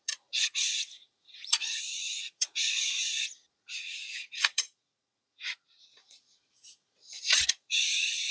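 Steel wool wrapped on a 12-gauge bore mop scrubbing back and forth through the ATI Bulldog shotgun's barrel on a cleaning rod, polishing the bore: a run of scratchy, hissing strokes of half a second to a second each. There is a sharp knock about three-quarters of the way through.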